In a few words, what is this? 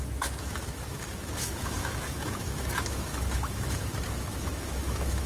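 scissors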